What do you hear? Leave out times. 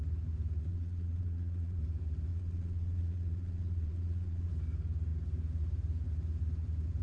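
Motorboat engine running steadily, a constant low hum.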